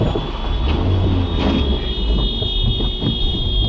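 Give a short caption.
Car collision heard from inside a car.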